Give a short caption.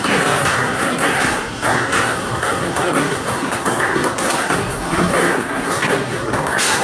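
Table tennis balls being struck and bouncing: many sharp, irregular clicks of balls off rubber paddles and table tops from several tables at once.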